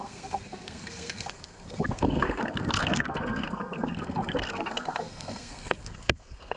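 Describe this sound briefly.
Scuba diver breathing through a regulator underwater.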